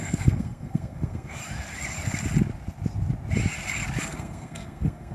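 A 4WD radio-controlled truck's motor whining in three short bursts of throttle, each a second or less, over a low, uneven rumble of thumps.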